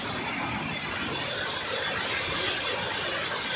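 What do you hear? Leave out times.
Steady rush of water pouring over a waterfall's series of low cascades.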